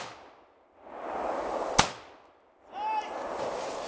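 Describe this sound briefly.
Rifle shots.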